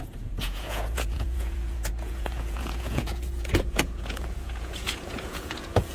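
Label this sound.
car door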